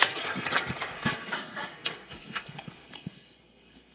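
Audience applauding, the claps thinning out and dying away over the last second or so.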